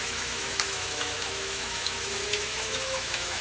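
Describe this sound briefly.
Meat sizzling on a tabletop grill pan: a steady hiss with scattered small pops and crackles.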